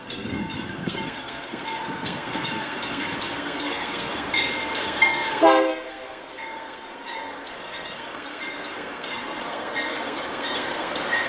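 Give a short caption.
BNSF freight train's diesel locomotives sounding their air horn in short blasts.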